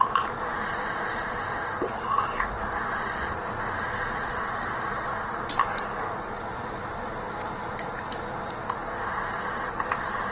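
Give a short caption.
Draws on a homemade box-mod e-cigarette: a faint thin high whistle over light hiss sounds during each of about five drags, with quieter pauses between them.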